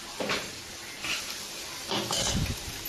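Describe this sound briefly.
A metal cooking pot and utensils clanking against a steel gas stove: a few separate knocks.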